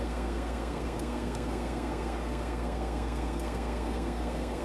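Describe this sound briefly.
Steady hum and hiss with a low rumble and one constant low tone, machine-like, with a few faint clicks scattered through.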